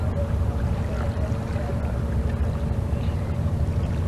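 A passing fishing boat's engine and propeller running steadily: a continuous low rumble with a faint steady hum above it, picked up underwater by a hydrophone.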